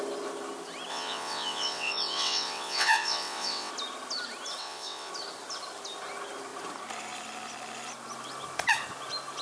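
Eurasian coots calling: two short, loud, sharp calls about six seconds apart, with a run of thin, high, falling chirps between them.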